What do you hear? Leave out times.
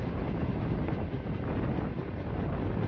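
Passenger train running at speed, heard from an open coach window: a steady rumble of wheels on rail with air rushing past the microphone, and faint occasional clicks from the track.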